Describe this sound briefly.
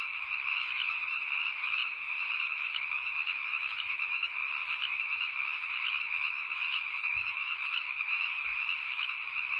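A dense, steady chorus of calling frogs: a constant high-pitched, rapidly pulsing din that never breaks, as in a night-time ambience.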